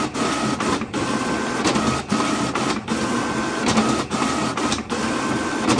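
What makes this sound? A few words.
printer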